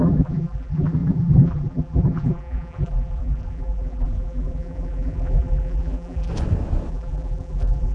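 Wind buffeting the camera's microphone: a gusty low rumble, strongest at the very start, with a few faint footfalls on a dirt path.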